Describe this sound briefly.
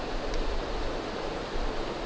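Steady rush of a high, flooded creek pouring over a low weir in whitewater.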